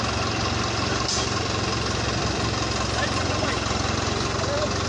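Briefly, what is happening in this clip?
Diesel tractor engines of a New Holland 5620 and a Sonalika 750 running steadily.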